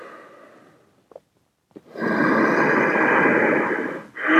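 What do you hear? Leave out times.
A person's deep, audible breathing: a breath trailing off, a pause.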